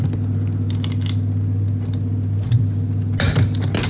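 Automatic cable stripper's cutter snipping through the wall cables together: a few faint clicks of the tool being handled, then one sharp snap about three and a half seconds in.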